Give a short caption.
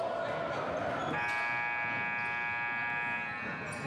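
A basketball dribbling on a hardwood gym floor, with voices echoing around a large gym.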